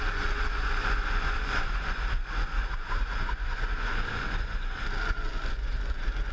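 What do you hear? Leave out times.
Go-kart engine running at racing speed, heard from the driver's seat, its note shifting up and down as the kart brakes for and accelerates out of corners, over a constant low rumble.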